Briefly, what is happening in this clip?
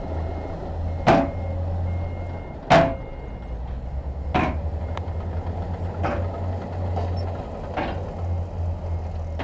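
Heavy earthmoving machinery's diesel engine running steadily.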